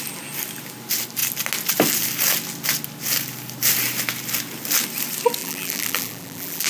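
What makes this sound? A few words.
bubble wrap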